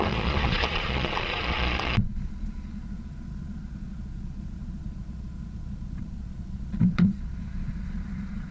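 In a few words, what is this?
car engine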